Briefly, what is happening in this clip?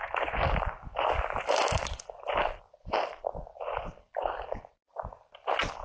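Footsteps crunching on rough roadside ground at a walking pace.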